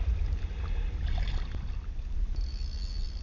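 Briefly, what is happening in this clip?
Sea water lapping and slapping against a kayak hull over a steady low rumble.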